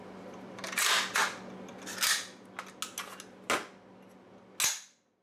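Metallic clacks and clicks of an AR-15 worked by hand: the charging handle, a BCM Gunfighter with an oversized latch, is drawn back and the bolt carrier released, and the action is opened. It is a series of sharp clacks, the loudest about half a second in, halfway through, and near the end.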